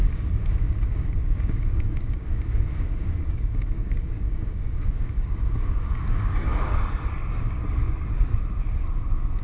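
Wind buffeting the microphone of a handlebar-mounted camera on a bicycle coasting fast downhill: a steady, heavy rumble with a lighter rush of road noise above it. A brief swell of brighter noise comes about seven seconds in.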